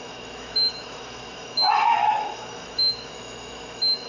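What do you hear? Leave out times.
Induction cooktop's touch-control panel beeping: a dozen or so short high beeps at uneven intervals as its buttons are pressed to set the heat.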